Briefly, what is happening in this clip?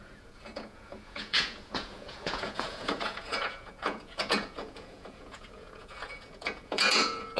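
Irregular small clicks, taps and scrapes of a screwdriver starting screws while a Corvette grille is worked into place.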